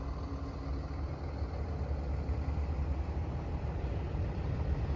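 Fire trucks driving slowly past at parade pace, a low steady engine rumble that grows gradually louder as a red pickup-based fire truck approaches.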